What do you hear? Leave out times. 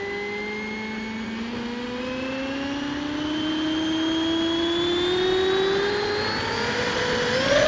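Brushless electric motor and drivetrain of a high-speed RC car whining as it accelerates, heard from a camera mounted on the car.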